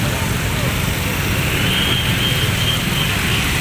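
Motor-scooter traffic crawling in a jam: a steady low engine rumble from many idling and creeping scooters, with a faint high-pitched tone in the middle.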